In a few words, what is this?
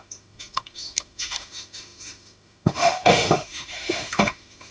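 wooden spoon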